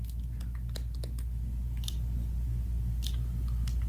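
Small, scattered clicks and taps from hands working the plastic DJI OM 5 smartphone gimbal and its reset button as it swings the phone back to its start position, over a steady low hum.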